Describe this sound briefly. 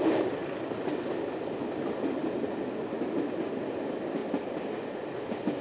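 A train hauled by a pair of English Electric Class 20 diesel locomotives running, heard from an open carriage window: a steady dense rumble with wheels clicking over the rail joints.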